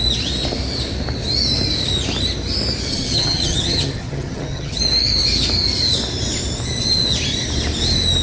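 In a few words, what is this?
songbirds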